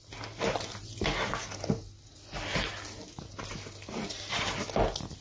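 Wet, sticky muufo dough squelching and slapping as a hand squeezes and kneads it in a plastic bowl, in irregular strokes, with one sharper slap near the end.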